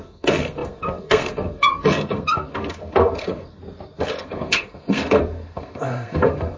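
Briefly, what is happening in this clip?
Irregular knocks and clunks on the sheet-metal front fender of a 1988 Ford F-150 as it is worked into alignment against the door, some with a brief metallic ring.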